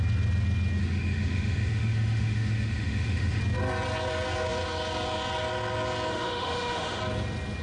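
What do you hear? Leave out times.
Freight train cars rolling through a grade crossing: a steady low rumble of steel wheels on rail.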